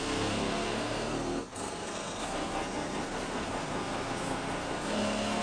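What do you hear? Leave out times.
Loud deep bass from two 18-inch Fi BTL subwoofers on an 800-watt amplifier, playing inside a 2003 Chevrolet Silverado's closed cab and heard from outside the truck. The low notes step from pitch to pitch.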